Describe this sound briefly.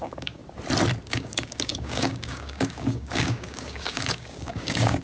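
Hands kneading and squeezing clear slime packed with small foam beads: a dense run of crackling, crinkling pops and squelches.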